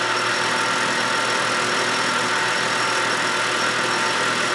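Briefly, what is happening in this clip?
Metal lathe running at a steady speed with its chuck spinning: an even motor and gear-drive hum made up of several constant tones.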